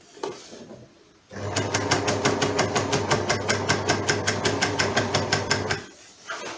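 Overlock machine (serger) starting about a second in and running steadily for about four and a half seconds as it stitches a seam through jacket fabric, with a low hum under a fast, even ticking. Before it starts there are faint sounds of the fabric being handled.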